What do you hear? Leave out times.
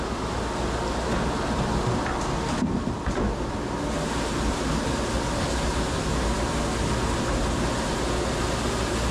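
Steady machine rumble and rush of a commercial dish pit.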